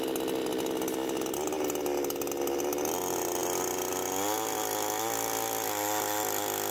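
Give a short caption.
A power saw runs continuously at a steady pitch.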